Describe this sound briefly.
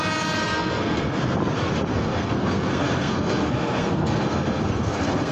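A train running with a steady rumble and rattle.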